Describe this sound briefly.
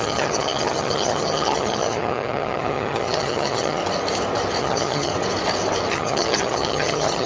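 A metal utensil scraping and stirring against the bottom of a metal pot of frothy pomegranate juice, in four long stretches with short pauses between them. A steady background hiss runs underneath.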